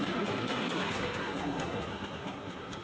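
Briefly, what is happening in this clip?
DR1A diesel multiple unit passing at about 45 km/h while still slowly accelerating from a stop.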